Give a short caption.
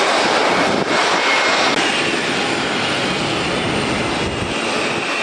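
Boeing 737 MAX's CFM LEAP-1B jet engines at taxi power as the airliner taxis past.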